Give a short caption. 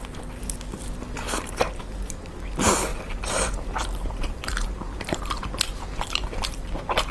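Close-miked mouth sounds of a person biting and chewing braised pork trotter: a steady run of sticky, wet clicks and smacks, with a handful of louder bites spread through.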